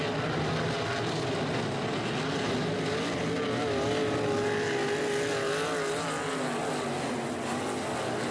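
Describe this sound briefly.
Several sprint car engines racing together in a loud, continuous drone. Their overlapping pitches waver up and down as the cars circle the track.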